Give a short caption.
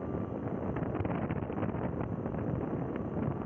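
Wind buffeting the microphone of a motorcycle riding steadily at about 40 km/h, with the bike's engine and road noise running beneath.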